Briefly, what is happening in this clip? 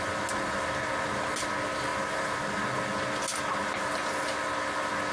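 Plastic sewing clips snapping onto thin leather shoe pieces, a handful of short sharp clicks with handling of the leather between them, over a steady faint hum.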